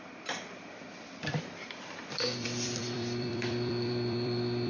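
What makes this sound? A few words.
frying egg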